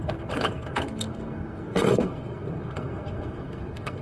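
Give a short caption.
Light metallic clicks and scrapes as a steel blank cover plate is worked loose from a slot in an HP Procurve 4108gl switch chassis.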